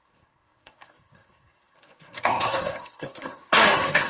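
A heavy wooden beam being knocked off a concrete wall: scraping and clattering from about halfway through, then a loud sudden thud near the end as it lands on the ground.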